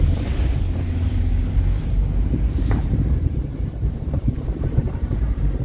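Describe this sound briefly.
Wind buffeting the microphone: a steady, gusting low rumble.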